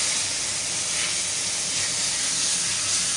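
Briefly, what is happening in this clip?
Onion, ginger-garlic, tomato and ground spice masala sizzling steadily in oil in an iron kadhai as it is fried and stirred with a spatula.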